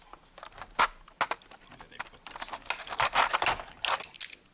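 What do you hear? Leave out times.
A clear hard-plastic case and a small metal clay extruder with its dies being handled: a string of sharp clicks, knocks and rattles, with the tool set down on a stainless steel bench.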